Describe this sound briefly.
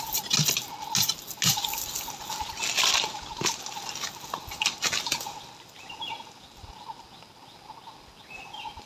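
Footsteps and movement through dry leaf litter and twigs, crunching and rustling with sharp crackles and snaps.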